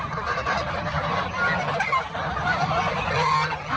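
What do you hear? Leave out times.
A flock of domestic geese and goslings honking and calling without pause, many voices overlapping.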